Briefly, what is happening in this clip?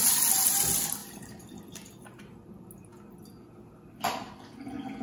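Kitchen faucet's pull-down sprayer running water over a plastic hummingbird feeder base in a stainless steel sink as it is rinsed with water only, with occasional knocks.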